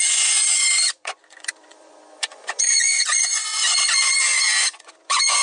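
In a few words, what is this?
power tool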